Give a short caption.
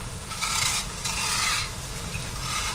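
Kitchen knife paring the skin off an apple, a faint irregular scraping as the blade cuts under the peel.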